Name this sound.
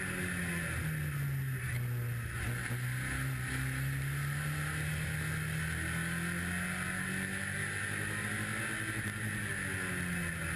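race car engine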